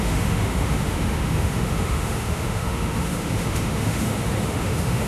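Steady low roar and hiss of a structure fire burning close by, with a propane tank venting.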